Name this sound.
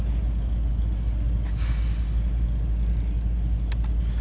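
train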